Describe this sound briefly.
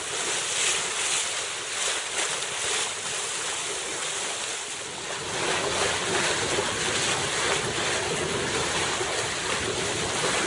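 Wind buffeting the microphone over water rushing and splashing along the hull of a small gaff-rigged sailing cutter under way.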